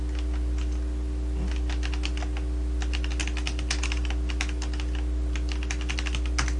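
Typing on a computer keyboard: a quick run of key clicks starting about one and a half seconds in, ending with one sharper keystroke about six and a half seconds in. A steady low electrical hum runs underneath.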